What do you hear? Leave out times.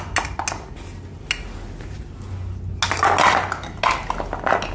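Plastic toy fruit pieces knocking and clicking against each other as they are handled, with a few louder clacks.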